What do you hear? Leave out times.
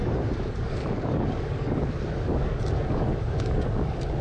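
Wind buffeting an action camera's microphone as it moves outdoors: a steady, heavy low rumble, with faint scattered clicks through it.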